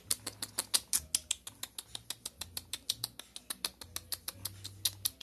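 A rapid run of sharp, light clicks, about six or seven a second, with a low rumble underneath that comes and goes.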